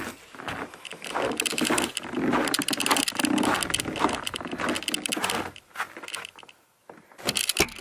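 Footsteps crunching through snow, with clothing rustling against the camera. After a short pause, a door handle clicks as it is turned near the end.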